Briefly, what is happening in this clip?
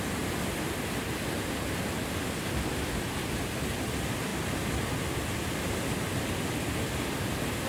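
Water released from a dam rushing through a concrete outlet channel in turbulent whitewater: a steady, unbroken rush.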